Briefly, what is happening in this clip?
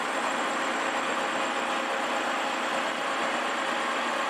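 Milling machine with an end mill cutting a 1-inch slot through a thick-walled rusty steel pipe: a steady, unbroken machining noise with a few steady tones in it.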